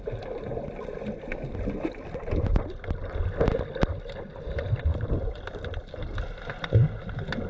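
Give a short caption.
Muffled underwater water noise picked up by a submerged camera: constant sloshing and gurgling.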